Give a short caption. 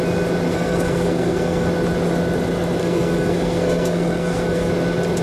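Boeing 737-800's CFM56 turbofan engines at taxi power, heard from inside the passenger cabin: a steady hum of several held tones over an even rush.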